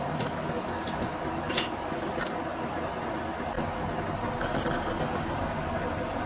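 Milling machine running steadily, its arbor-mounted disc cutter cutting teeth into a Teflon (PTFE) bevel gear blank, with a couple of sharp ticks about two seconds in.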